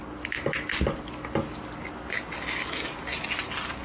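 Crisp, blistered skin of a roasted lechon pork belly crackling under the fingers as its cooking string is pulled off: a handful of sharp crunches in the first two seconds or so, then a few faint ones.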